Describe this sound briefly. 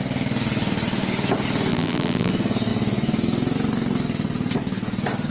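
An engine idling steadily, a low pulsing drone.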